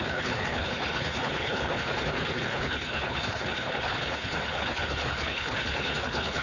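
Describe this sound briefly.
Countertop blender motor running steadily, blending cooked plantains with papaya, strawberries and milk into a smoothie.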